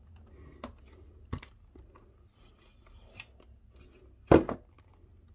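An eyeshadow palette in its cardboard box being handled and freed from its packaging: scattered light clicks and taps, with one sharp knock about two-thirds of the way in, followed by a smaller one.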